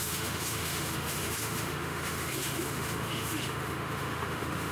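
Outdoor ambience with faint bird calls, a few short chirps, over a steady background hiss, with scattered short crackles or rustles.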